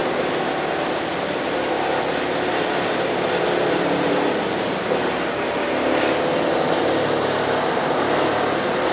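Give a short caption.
Electric wood crusher (sawdust-making machine) running steadily as wood logs are fed in and ground into sawdust.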